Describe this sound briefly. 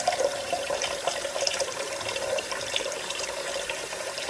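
Kitchen tap turned on and running into a stainless-steel sink while hands are washed and rubbed under the stream: a steady splashing of water.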